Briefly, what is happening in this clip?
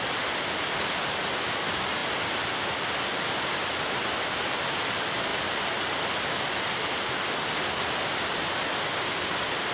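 Waterfall rushing in a loud, steady, unbroken hiss.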